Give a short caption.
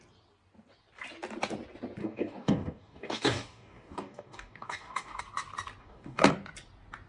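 Plastic bottles and small blister packets being handled.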